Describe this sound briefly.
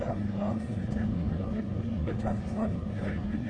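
A man's voice speaking indistinctly over a steady low hum and background rumble.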